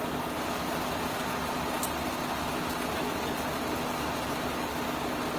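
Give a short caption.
Heavy diesel engine running steadily at a constant speed close by, with an even hum and low rumble throughout.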